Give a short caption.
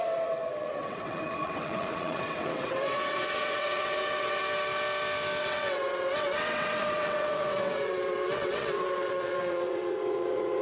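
Chime steam whistles of several geared logging locomotives (Shays and a Climax) blowing together in a string of long blasts, several chords overlapping. Each blast sags and wavers in pitch as it opens and closes.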